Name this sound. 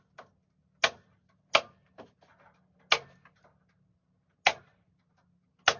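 staple gun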